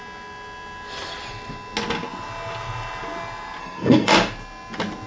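Sovol 3D filament dryer's fan and heater running quietly, a faint steady hum with a thin high whine. A few knocks, the loudest a double thump about two-thirds of the way through.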